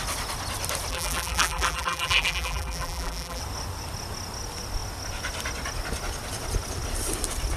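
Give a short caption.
A dog panting quickly in short spells.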